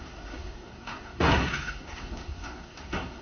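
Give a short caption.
Metal knocks and clanks from a horse trailer's rear door and latch being worked by hand.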